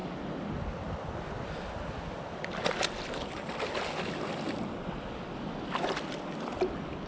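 Hooked tautog splashing at the water's surface beside a kayak, in bursts about two and a half seconds in and again about five and a half seconds in, over steady wind noise on the microphone and lapping water.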